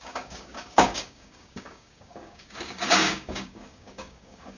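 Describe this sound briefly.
Trailer parts and their packaging being handled on a concrete floor.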